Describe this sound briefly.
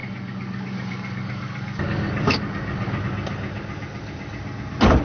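Pickup truck engine idling, heard from inside the cab as a steady low hum.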